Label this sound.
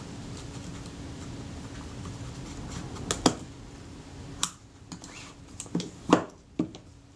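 leather rubbing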